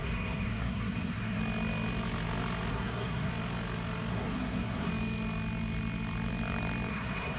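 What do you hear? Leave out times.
XLPower radio-controlled helicopter in flight: its rotors and drive running steadily, a low hum with a higher whine, the pitch shifting slightly as it moves around the sky.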